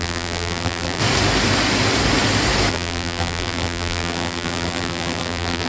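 Steady, even hiss of background noise with no distinct sounds in it; the gecko makes no call.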